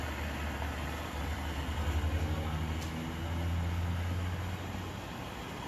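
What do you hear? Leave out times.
Steady hiss of a lit gas burner under a tea kettle.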